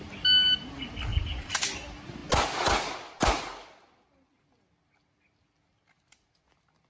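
A shot timer's short start beep, then, a couple of seconds later, three sharp shots in quick succession from a Glock 19 9mm pistol. A fainter crack comes just before the three shots.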